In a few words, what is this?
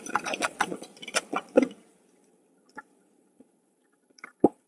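bicycle tyres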